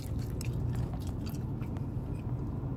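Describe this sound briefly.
A man chewing and biting French fries close to the microphone, with scattered small clicks of mouth sounds, over a steady low rumble of the car's cabin.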